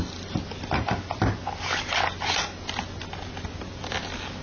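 AA batteries being loaded into a Canon T90's battery compartment: a series of sharp plastic-and-metal clicks and knocks, the loudest about one and a half seconds in.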